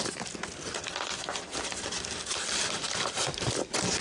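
Kraft paper mailer bag crinkling in irregular crackles as a plastic sample container is slipped inside and the bag is closed.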